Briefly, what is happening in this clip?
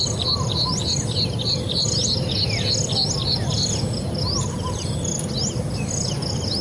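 Outdoor ambience of insects and birds: insects call in steady, rapidly pulsing trains over a constant high whine, with many short, quick chirps from birds scattered throughout.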